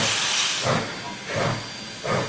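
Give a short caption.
NSW 32-class steam locomotive 3265 working past with its train.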